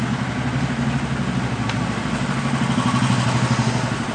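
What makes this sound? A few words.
engine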